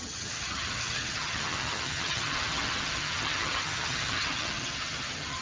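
Small waves washing onto a sandy beach: a steady surf hiss that swells a little in the middle, with a faint low hum underneath.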